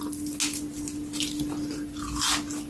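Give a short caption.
Fresh green vegetable stem being snapped and bitten.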